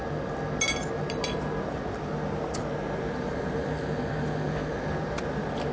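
A metal utensil clinks sharply against a dish once, about half a second in, with a few lighter taps of cutlery on tableware over a steady low hum.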